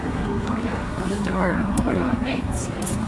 East Village, Calgary, AB, Canada - King Eddy - Heart
This is my Village
Tomas Jonsson